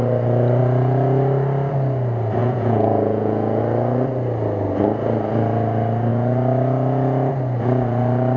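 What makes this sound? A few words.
car engine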